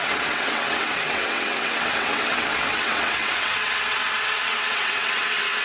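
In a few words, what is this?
power drill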